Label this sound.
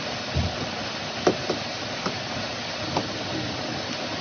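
stylus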